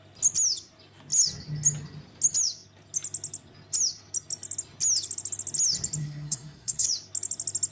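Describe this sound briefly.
Sogon nestlings' begging calls to a parent bird.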